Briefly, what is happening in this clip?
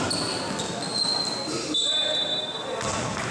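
Basketball game sounds in a large gym: sneakers squeak in many short, high squeals on the court floor while a ball bounces and players' voices call out, all echoing in the hall.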